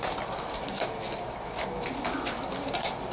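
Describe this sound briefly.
Trading cards being handled and sorted into piles by hand: light rustling card slides with a few scattered sharp clicks and taps as cards are laid down.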